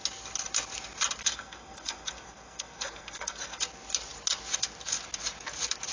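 Irregular small metallic clicks and ticks as a bolt is turned in by hand through a grounding wire's ring terminal on a metal bracket, with one louder click a little past the middle.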